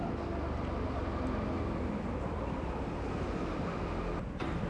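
Rental go-kart's petrol engine running at speed round an indoor track, heard from the driver's seat, with steady engine rumble and tyre and wind noise. There is a short dip in level about four and a half seconds in.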